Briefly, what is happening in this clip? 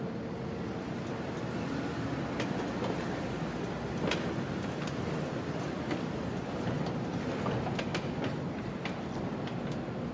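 Low, steady running of Jeep Wrangler engines driving slowly around an indoor off-road test track, under a constant exhibition-hall din. Scattered sharp clicks and knocks come through.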